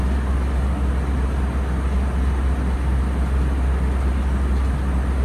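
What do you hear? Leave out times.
Airbus A320 cabin noise in cruise: a steady deep drone of engines and airflow.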